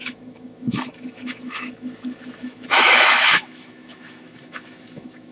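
A man blowing his nose once: a loud, breathy blast about half a second long, three seconds in. A few faint clicks come before it.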